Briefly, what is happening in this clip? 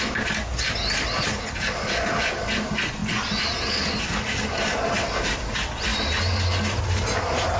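Light metallic clicks and clinks of steel nuts being handled and run by hand onto the studs of a small steam engine's split brass crankshaft bearing caps, scattered irregularly.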